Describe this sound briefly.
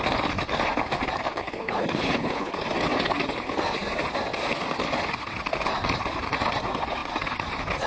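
Mountain bike ridden fast over loose rock scree: tyres crunching and stones clattering in a dense, continuous crackle.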